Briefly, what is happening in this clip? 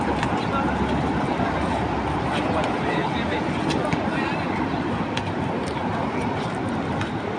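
Steady road traffic noise, with players' voices calling out now and then.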